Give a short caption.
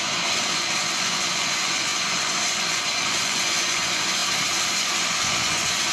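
Steam hissing steadily from a small narrow-gauge steam locomotive standing in its shed.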